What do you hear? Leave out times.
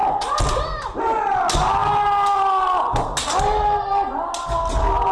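Kendo sparring: loud, drawn-out kiai shouts from the fencers, mixed with sharp cracks of bamboo shinai striking armour and thuds of stamping footwork on the wooden floor.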